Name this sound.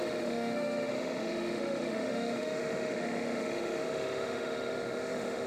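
truck engine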